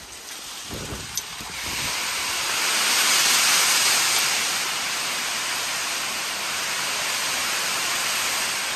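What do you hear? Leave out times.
Rain falling, with gusts of wind buffeting the microphone as low rumbling thumps.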